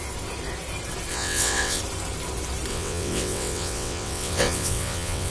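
Oil sizzling gently in an iron kadai as peanuts fry and coriander seeds, cumin seeds and garlic cloves are tipped in, with a few light clicks.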